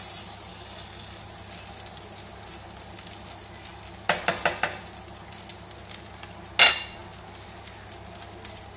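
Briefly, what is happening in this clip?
Wooden spatula stirring fried rice in a wok.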